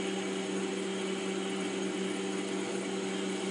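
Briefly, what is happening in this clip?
Metal-turning lathe running steadily while the turning tool takes a cut on a large hub held in a four-jaw chuck.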